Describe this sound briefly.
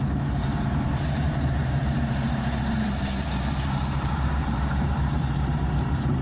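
Steady engine and road noise heard from inside the cab of a moving vehicle, a constant low hum under a broad rushing drone.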